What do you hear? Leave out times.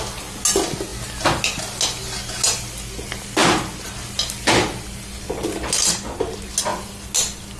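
Puri dough discs deep-frying in hot oil in an aluminium wok, sizzling steadily.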